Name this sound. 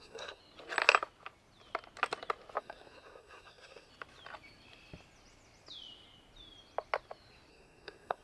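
chainsaw chain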